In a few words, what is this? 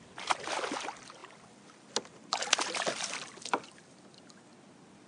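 fish splashing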